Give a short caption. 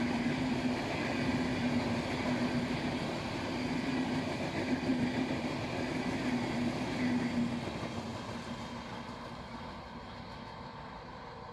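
Express passenger train approaching.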